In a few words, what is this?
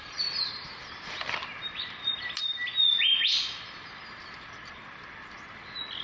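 bird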